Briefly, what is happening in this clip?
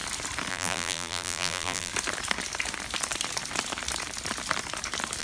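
Steady rain pattering and dripping off a temple roof's eaves: a constant hiss dense with small drop ticks.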